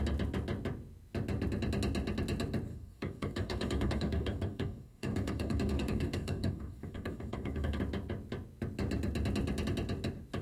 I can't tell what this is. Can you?
Metal Ripple - Gearlike
Rippling sound from a metal vent that has rhythm of gear movement